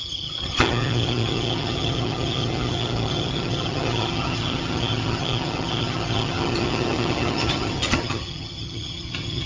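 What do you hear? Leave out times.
Engine sound of a miniature tractor in two stretches.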